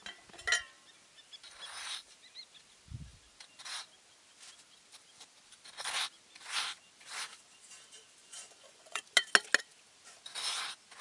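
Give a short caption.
Snow crunching and scraping as a metal kettle is pushed and scooped through a snowbank to fill it, in many short, irregular scrapes, with boots crunching in the snow.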